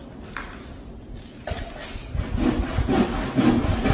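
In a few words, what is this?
hand saw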